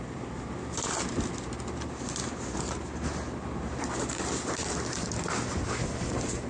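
Rustles and light taps as a long-haired cat paws and bats at loose cards and a cable on a fabric surface, mixed with the rubbing of the phone being handled close to it. The sharpest tap comes about a second in, with a few more scattered through.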